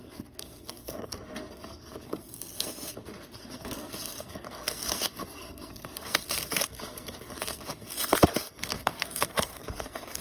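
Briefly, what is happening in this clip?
A corrugated cardboard shipping box being opened by hand: irregular rustling, scraping and tearing of the flaps, with sharp crackles.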